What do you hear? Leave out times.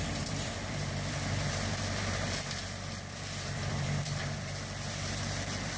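ODB 650 trailer-mounted leaf vacuum running steadily, its engine hum under a loud rush of air and leaves being sucked through the intake hose and blown into the truck box.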